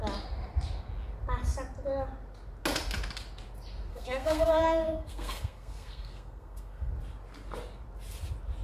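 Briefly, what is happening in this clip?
Small plastic toy pieces clicking and tapping as a child's hands fiddle with them, with a few brief wordless vocal sounds from the child.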